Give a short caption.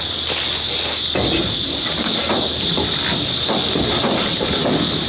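Steady high chirring of insects.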